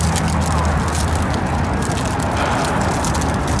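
Crinkling and crackling of the wrapper of a freeze-dried astronaut ice cream sandwich as it is peeled open by hand, over a steady low hum.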